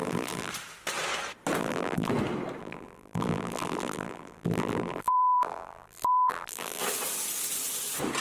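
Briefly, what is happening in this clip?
Ice cubes poured from bags and clattering into a plastic-lined chest freezer in short, choppy cuts.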